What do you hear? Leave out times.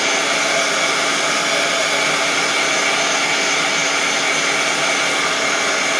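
Handheld craft heat gun running steadily to dry Mod Podge glue on a decoupaged napkin: a constant blowing whir with a steady whine in it.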